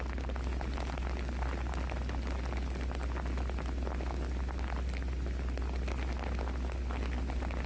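Heavy rain falling steadily, with many sharp, close raindrop hits over a steady low hum.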